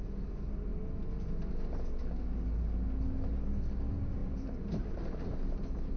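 Solaris Urbino 15 city bus under way, heard from the driver's seat: a steady low engine and road rumble with a faint whine, and a couple of sharp rattles near the end.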